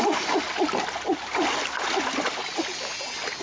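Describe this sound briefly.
Water splashing and sloshing as a person wades into a shallow river pool and sweeps a woven bamboo basket through the water.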